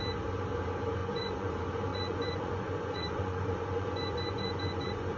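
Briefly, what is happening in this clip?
Air fryer fan running steadily while its touch-panel buttons give a short high beep with each press.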